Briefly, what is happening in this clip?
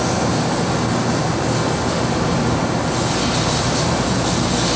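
Okuma Multus B200-II multitasking CNC lathe milling a metal block with its milling spindle under flood coolant: a steady machine noise with the hiss of coolant spraying onto the cut.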